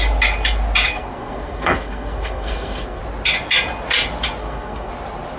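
Scattered clicks and knocks of hardware being handled while an electric hoist motor is mounted on an overhead wooden beam, with one louder knock a little over one and a half seconds in. A low rumble fades out about a second in.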